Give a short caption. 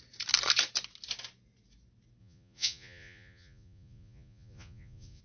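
Plastic wrappers being torn and peeled off Canon ink cartridges, with sharp clicks and knocks as the cartridges are snapped into the printer's print-head carriage one after another.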